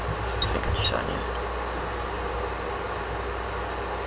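Steady mechanical hum filling the background, with a few light clicks about a second in.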